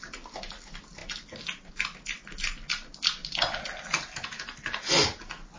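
European badger eating dry food off a tiled floor: a quick, irregular run of small crunching clicks as it chews, with a short louder breathy burst near the end.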